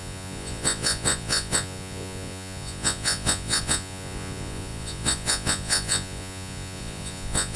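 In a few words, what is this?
glass jar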